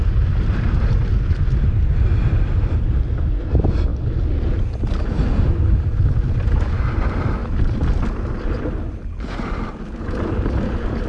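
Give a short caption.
Wind buffeting the microphone of a mountain bike rider's camera on a fast descent, over the rumble of tyres on a rough dirt and rock trail and the rattle of the bike.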